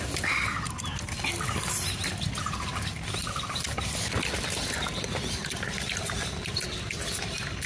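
Irregular small clicks and smacks of eating by hand: a child picking at foil-baked fish with his fingers and chewing, over a faint steady low background.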